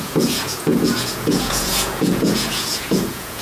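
Red marker pen writing on a whiteboard: a run of short, irregular scratchy strokes as a handwritten line is written out.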